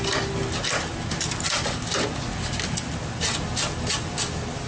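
Small chisel scraping and picking wood out of a shallow groove between two knife cuts in a wooden block: a handful of short, irregular scrapes and taps, about seven in all.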